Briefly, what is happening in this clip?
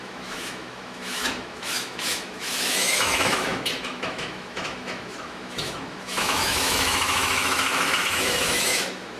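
Power drill running in a few short trigger bursts.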